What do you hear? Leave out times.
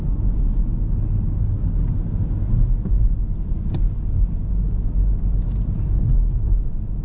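Steady low rumble of a BMW's engine and tyres, heard from inside the cabin while driving.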